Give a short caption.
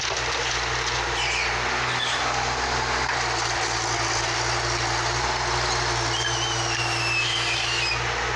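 Diesel engines of mini excavators running steadily under load while broken masonry is scooped and dumped, with cracking and clattering rubble and a few short high squeals of the buckets on concrete.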